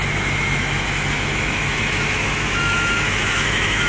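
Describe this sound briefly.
Road rollers' engines running while compacting fresh asphalt, with a reversing alarm beeping steadily.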